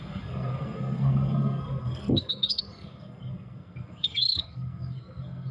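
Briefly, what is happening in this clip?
Scaly-breasted bulbul (cucak bersisik) calling.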